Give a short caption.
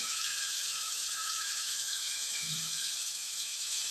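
A steady hiss.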